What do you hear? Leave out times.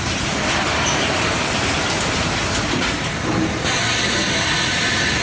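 Industrial machinery running: a steady noisy hiss broken by several sharp clanks.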